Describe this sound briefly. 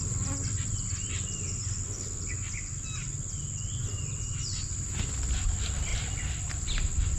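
Steady high-pitched insect drone with scattered short bird chirps above a low rumble.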